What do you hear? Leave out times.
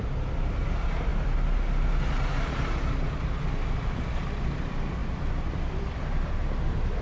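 Road traffic: a queue of cars creeping along the street beside the pavement, a steady low engine rumble with road noise.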